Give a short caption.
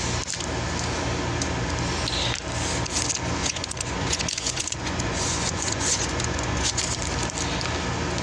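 Continuous crackling and rustling noise, full of small clicks, over a steady low hum.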